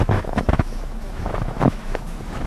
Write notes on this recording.
snow, steps, stream, spoken words